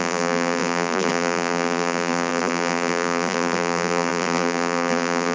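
Honey bee swarm buzzing steadily as the bees crowd the hive entrance and walk back into the hive. A single short click about half a second in.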